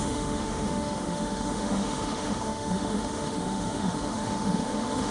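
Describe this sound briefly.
A faint, steady electrical hum, mains hum, with low room noise.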